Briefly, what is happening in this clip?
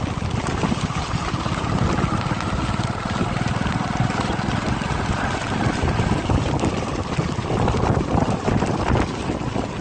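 Wind buffeting the microphone over a steady rush of flowing floodwater.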